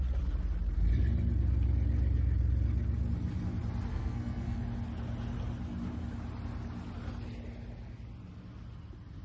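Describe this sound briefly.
Pickup truck engines running as the trucks wade through deep water on a flooded, muddy trail, with water sloshing around them.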